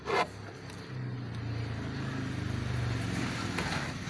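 Honda Beat eSP scooter's single-cylinder engine: a steady low engine hum sets in about a second in and holds at idle, after a brief short noise near the start.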